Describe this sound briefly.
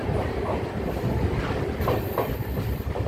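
Indian Railways express coach heard from on board as it runs along.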